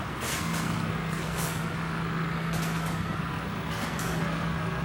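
A steady low machine hum, with several short swishes from a martial artist's movements as he demonstrates a snake-form kung fu technique.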